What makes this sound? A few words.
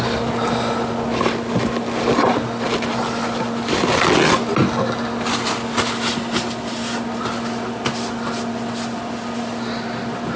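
faucet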